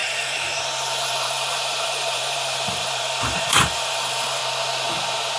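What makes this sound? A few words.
fan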